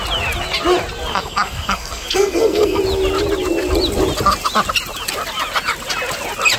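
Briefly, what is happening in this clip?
A large mixed flock of free-range chickens, hens and roosters, clucking and calling all at once, with many short calls overlapping.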